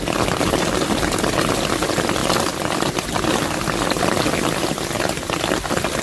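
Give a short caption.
Rain mixed with small hailstones falling on leaves, plant pots and wet paving: a steady patter of many small ticks.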